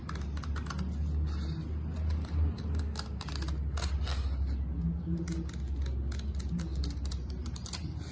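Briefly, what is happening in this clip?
Scissors cutting thin cardstock: a quick, irregular run of short crisp snips and clicks. A steady low hum runs underneath.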